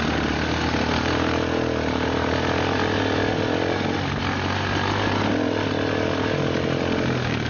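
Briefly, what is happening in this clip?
Dirt bike engine running continuously under way, its pitch and loudness shifting up and down now and then.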